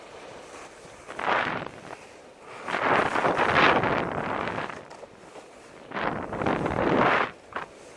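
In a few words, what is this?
snow sliding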